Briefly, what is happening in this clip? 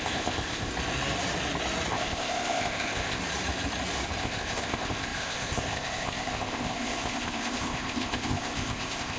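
Drill-powered drum drain auger running steadily, its cable turning inside a kitchen sink drain line plugged with grease.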